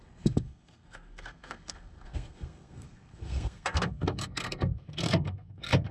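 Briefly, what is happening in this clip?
Irregular knocks, clicks and scrapes of hands and tools working inside a car trunk, pulling back the carpet liner and taking out the tail light's 10 mm bolts.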